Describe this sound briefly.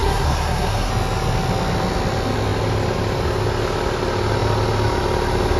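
Refrigeration vacuum pump running steadily, evacuating the heat pump system, which is pulled down to about 423 microns.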